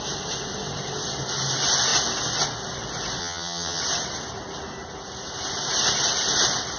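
Clear plastic bag rustling and crinkling in swells as it is held open in front of a Mondial 30 cm table fan and fills with its air. Under it the fan runs steadily on its lowest speed with a faint hum.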